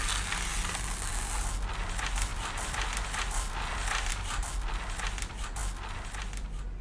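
Pencil or charcoal scratching on paper: a dense, crackling scratch that stops abruptly about six and a half seconds in, over a steady low hum.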